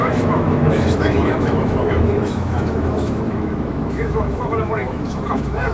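Leyland Titan double-decker bus's diesel engine running steadily, heard from inside the lower deck, with passengers talking over it.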